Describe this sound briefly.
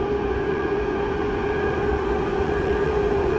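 Approaching freight train led by CN's GE ET44AC and ES44AC diesel locomotives, growing steadily louder, with a steady high whine over the train noise.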